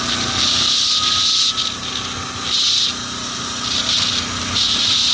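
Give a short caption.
ATV engine running steadily while riding.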